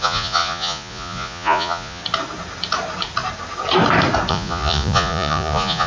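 Light, scattered ticks and taps of a stylus writing on a pen tablet or interactive whiteboard. About three and a half seconds in, a steady low background noise grows louder beneath the ticks.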